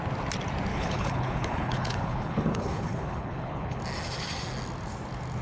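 Spinning fishing reel being cranked to reel in a hooked fish just after a bite, its mechanism clicking now and then, over a steady low hum.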